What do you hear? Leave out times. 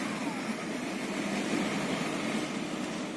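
Heavy diesel trucks, among them an old Mitsubishi truck-trailer, driving past in traffic with a steady engine and tyre rumble.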